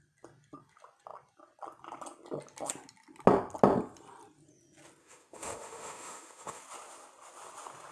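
Soft gulps and small mouth clicks while drinking from a glass, two loud sharp breath sounds about three and a half seconds in, then a paper tissue rustling as a runny nose is wiped.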